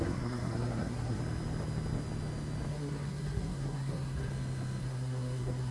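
BMW R1200GS boxer-twin engine running steadily on the move, its note easing slightly lower a little over halfway through, with a faint high whine falling alongside it over a rush of wind and road noise.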